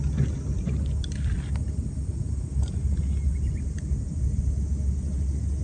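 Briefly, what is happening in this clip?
Wind rumbling on the microphone, over a steady high insect chirring.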